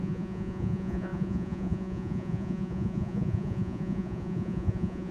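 Cabin noise inside a Boeing 757-200 taxiing after landing: a steady rumble from the idling engines with a constant hum running through it.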